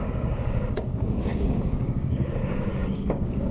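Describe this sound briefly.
Motor vehicle engine running steadily, with brief louder swells of road traffic.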